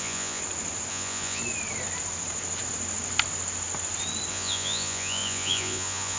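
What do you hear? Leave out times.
A steady, high-pitched drone of insects from the roadside forest, with scattered short bird chirps.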